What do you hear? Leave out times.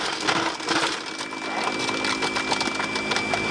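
Goodnature M-1 cold-press juicer's grinder running, shredding ginger and lemon with a dense, fast rattling clatter.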